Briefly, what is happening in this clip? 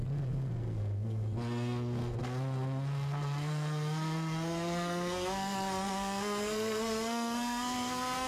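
Supercharged Honda K24 four-cylinder engine of a race-prepared Civic at full load on track, heard from inside the cabin.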